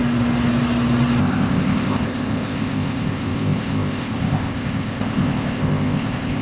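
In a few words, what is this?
machine hum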